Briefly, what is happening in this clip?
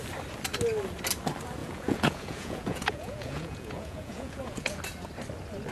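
Footsteps of a group of people walking at an irregular pace, with scattered voices talking quietly.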